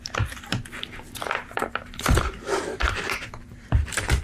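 Sealed plastic film lid being peeled off a microwaveable plastic baby-food tray: irregular crackling and sharp ticks as the tightly sealed film resists and the tray flexes.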